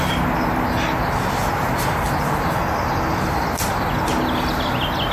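Steady background noise with faint, scattered bird calls and a single sharp click about three and a half seconds in.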